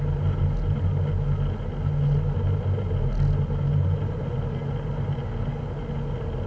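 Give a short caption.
Speedboat engine running under way with a steady low drone.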